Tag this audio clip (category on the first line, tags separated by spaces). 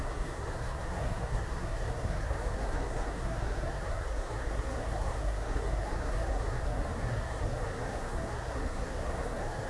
Soundscapes > Nature
alice-holt-forest meadow natural-soundscape nature phenological-recording raspberry-pi soundscape